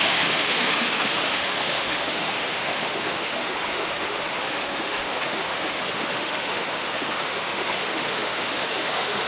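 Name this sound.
stream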